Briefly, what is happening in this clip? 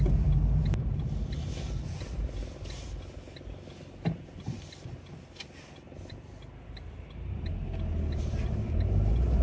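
Car cabin noise while driving.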